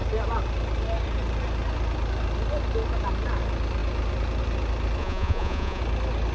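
Diesel engine of a heavy trailer truck idling steadily, a constant low rumble, with faint voices in the background.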